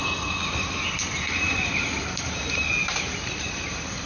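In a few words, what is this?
insects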